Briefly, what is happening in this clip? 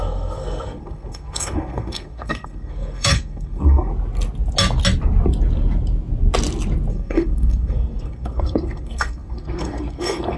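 Forks and spoons clinking and scraping on plates, with slurping and chewing of instant ramen noodles. Scattered sharp clinks.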